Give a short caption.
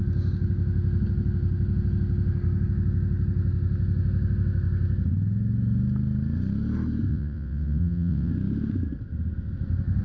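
ATV engine idling steadily.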